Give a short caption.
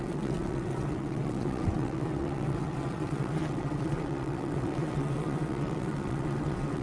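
Many honey bees buzzing together in a steady drone of overlapping, wavering tones.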